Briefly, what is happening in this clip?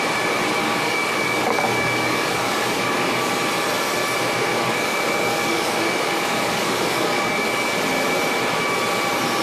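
Steady workshop machine noise: a continuous hiss with a high, unchanging whine, level throughout.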